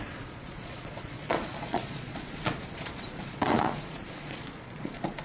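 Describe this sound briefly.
A durian being opened with a knife and by hand: a few separate sharp cracks and clicks as the thorny husk is cut and split apart, with some rustling.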